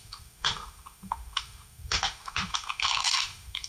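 Plastic Rubik's cube being twisted by hand: irregular clicking of its layers turning, a few scattered clicks at first, then a quick run of clicks about halfway through.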